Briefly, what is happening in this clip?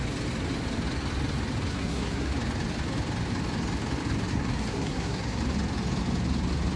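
Engines of heavy military vehicles, a tow truck and six-wheeled armored vehicles, running as they drive slowly past.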